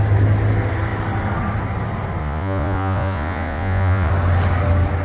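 A motor vehicle's engine running steadily, a low hum with faint engine tones above it that swells a little near the end.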